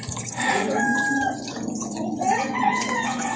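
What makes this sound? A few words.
rooster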